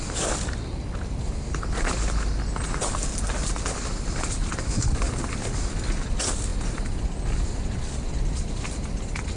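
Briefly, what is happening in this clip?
Wheels rolling over a rough gravel and dirt path.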